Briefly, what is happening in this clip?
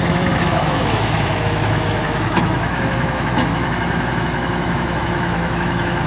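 Volvo EW130 wheeled excavator's diesel engine running steadily while it digs, with a few sharp knocks.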